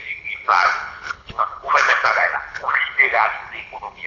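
A person talking over a telephone line, the voice thin and narrow-sounding, in short phrases with brief pauses.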